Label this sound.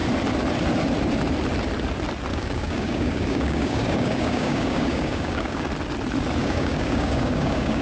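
sea waves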